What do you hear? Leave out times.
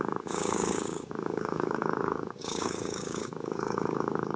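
Tiger cub purring while its belly is stroked.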